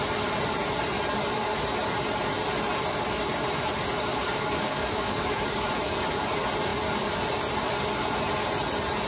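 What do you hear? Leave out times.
Steady rushing hiss and drone of a flatbed stencil cutter's 1/2 HP vacuum hold-down pump running at a constant level.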